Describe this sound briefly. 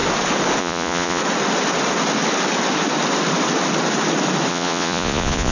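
Sea surf washing in and out over rocks.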